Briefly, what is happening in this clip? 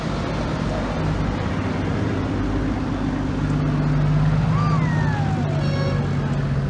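Diesel tractor engines running steadily as a convoy of tractors drives slowly past one after another.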